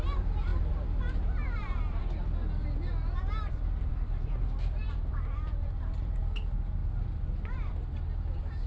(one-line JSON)
{"title": "Zhuwei Fish Harbor, Dayuan District, Taoyuan City - Walking in the market", "date": "2016-11-20 15:04:00", "description": "Walking in the market, Many tourists, wind", "latitude": "25.12", "longitude": "121.24", "altitude": "7", "timezone": "Asia/Taipei"}